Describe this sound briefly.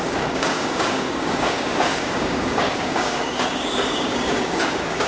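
Bombardier R142 subway cars rolling along the track, a steady rumble with frequent clicks of the wheels over the rail joints.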